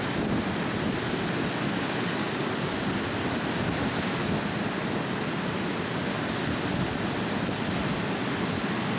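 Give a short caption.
Odra river water spilling over a low weir and churning below it: a steady, even rush of falling water.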